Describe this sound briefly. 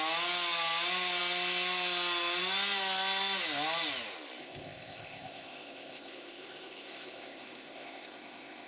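Two-stroke chainsaw running at high revs, its pitch wavering and dipping as it works under load in the oak trunk.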